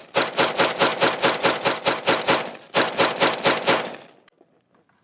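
AR-15 (M4-pattern) semi-automatic rifle in 5.56 mm fired rapidly, about five or six shots a second, in three quick strings with brief pauses, the last ending about four seconds in. Every round cycles without a stoppage despite the action being packed with desert dust.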